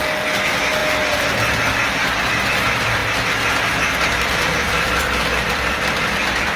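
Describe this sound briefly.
Model train running on its track, a steady rumble and clatter of wheels on rail.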